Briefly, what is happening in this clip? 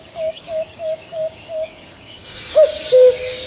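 Birds calling.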